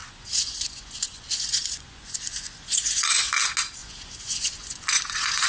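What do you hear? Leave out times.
Rough and rubbed black and crystal opal pieces clinking and rattling against one another and a ceramic plate as they are scooped up by hand, poured and stirred, in several bursts of clatter with short pauses between.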